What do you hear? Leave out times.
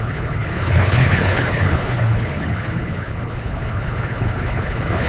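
Ford Bronco engine idling steadily.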